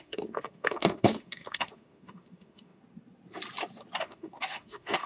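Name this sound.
hand tool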